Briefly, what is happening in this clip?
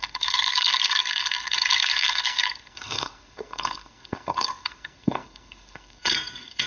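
Serrated knife and fork working through a roll cake and bun on a ceramic plate.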